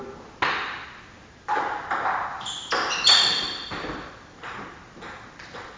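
Table tennis rally: the ball clicking off the players' bats and bouncing on the table, roughly two sharp hits a second, each with a short ringing tail. The hits stop near the end as the rally ends.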